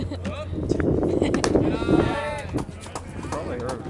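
Spectators' voices chatting and calling close to the microphone, with a high-pitched, drawn-out call about two seconds in.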